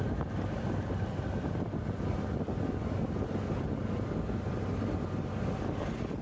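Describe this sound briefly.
Golf cart driving along an unpaved dirt road: steady motor and tyre noise, with wind buffeting the microphone.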